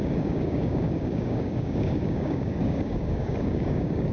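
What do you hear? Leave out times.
Steady wind buffeting the microphone over water rushing and splashing past the hull of a sailing outrigger canoe under way.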